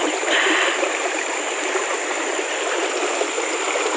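Shallow river water running and trickling steadily, with a brief brighter splash of water about half a second in. A thin steady high tone sits above the water noise.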